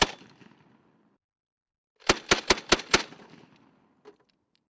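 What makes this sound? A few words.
grenade launcher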